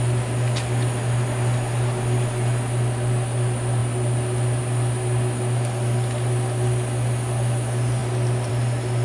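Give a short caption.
Steady low machine hum, like a fan or motor running.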